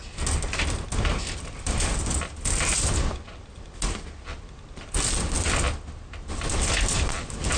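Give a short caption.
Hands working through hair and pushing a thin headband into place.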